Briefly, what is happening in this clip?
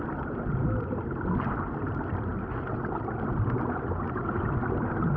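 Continuous underwater bubbling and gurgling of air streaming out of a surface-fed sea-walking helmet.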